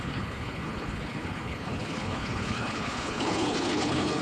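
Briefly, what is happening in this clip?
Diesel engines of heavy earthmoving machines running in a string of separate shots, their pitch stepping up and down as the machines work. It opens more quietly, as a tipping dump truck's load of gravel slides out.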